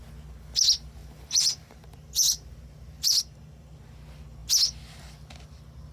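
Baby sparrow giving five short, high-pitched begging chirps, most about a second apart, the last after a longer pause.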